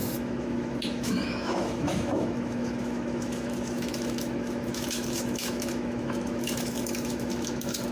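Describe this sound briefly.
Sounds of eating battered fried shrimp by hand: the crust is pulled apart and chewed, giving a scatter of small crackles, clicks and soft wet squishes. A steady low hum runs underneath.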